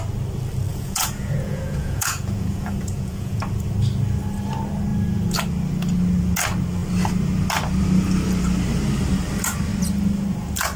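Fingers pressing and poking glossy slime, with trapped air popping out in sharp clicks, about eight of them at uneven intervals of roughly a second, over a low steady hum.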